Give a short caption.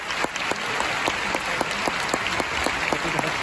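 Sumo arena audience applauding: the applause swells.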